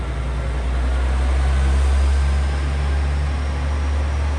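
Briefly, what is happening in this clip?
KiHa 47 diesel railcar pulling away from the platform.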